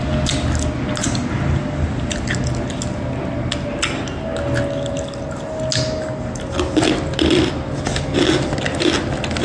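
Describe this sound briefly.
Close-up biting and chewing of crunchy edible clay chunks: a string of sharp, irregular crunches.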